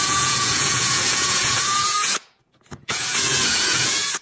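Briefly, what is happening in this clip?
Cordless drill boring a dowel hole through a wooden mortise-and-tenon joint, its motor running with a steady whine. It runs in three bursts.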